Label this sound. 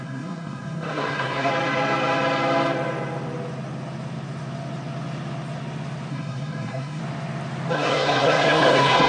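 train horn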